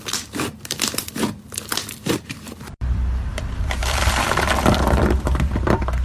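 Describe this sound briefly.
Slime being worked close to the microphone: a quick irregular run of sticky pops and crackles as foamy slime is stirred and thick white slime is squeezed and pulled.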